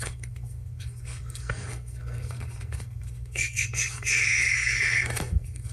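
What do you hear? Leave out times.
Stack of cardboard football trading cards being slid and flipped through by hand: faint clicks and rubs of card on card.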